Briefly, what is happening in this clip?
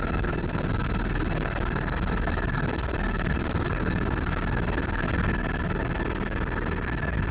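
Tour helicopter in flight heard from inside the cabin: a steady rotor and turbine drone with a constant high whine on top.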